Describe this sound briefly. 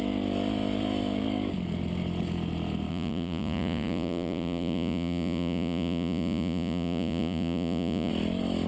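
Off-road dirt bike engine running hard under the rider, its revs climbing and dropping again several times as the throttle is worked along the trail.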